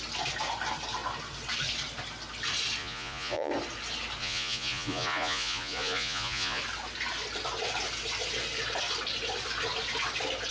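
Kitchen tap turned on and running steadily into the sink while a cup and a small bowl are rinsed under the stream, with a few brief knocks as the dishes are handled.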